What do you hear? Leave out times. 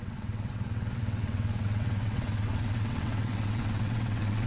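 BMW R1200GS Adventure's boxer twin engine idling steadily.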